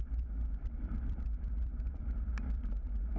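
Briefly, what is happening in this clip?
Steady wind rumble and tyre noise on a moving bicycle's camera microphone while riding.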